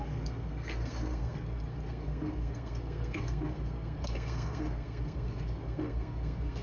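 Metal ladle stirring and mashing wet tomato choka in a stainless steel bowl: a wet squishing, with short knocks and scrapes of the ladle against the bowl about once a second.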